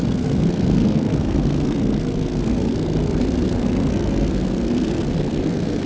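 Steady low engine drone standing in for the spaceship's motor, even in level and pitch with no changes.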